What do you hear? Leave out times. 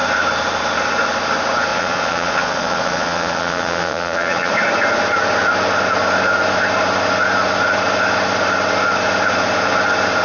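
A Cirrus light airplane's piston engine and propeller drone steadily, heard from inside the cockpit.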